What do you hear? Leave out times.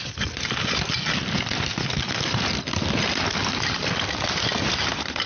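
Loud, dense rubbing and scraping right at the microphone, full of small clicks.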